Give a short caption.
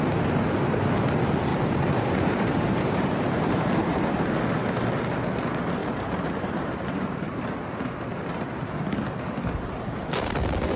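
Loud, steady roar of a large port fire and explosions close by, with a dense crackle of small pops throughout.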